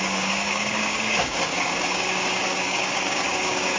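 Electric blender-grinder running at full speed, grinding soaked urad dal with a little water into a thick paste. The motor starts suddenly and runs steadily, its hum dipping slightly in pitch about one and a half seconds in.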